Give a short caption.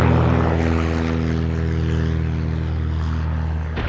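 A loud, steady low drone made of several held tones, starting abruptly out of silence.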